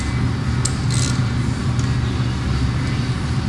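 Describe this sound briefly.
A steady low hum, with a few short clicks and rustles from hands working wiring and connectors by the fuse box.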